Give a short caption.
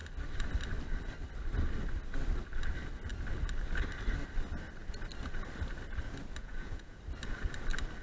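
Mountain bike ridden fast over a rough grass track, picked up by a rider-mounted action camera: wind on the microphone and a steady jolting rattle of the bike over the bumps, with one sharp click late on.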